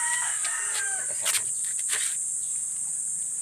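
A rooster crowing once, over a steady high chirring of insects. A sharp double click comes about one and a half seconds in, and a short rustle just before the end.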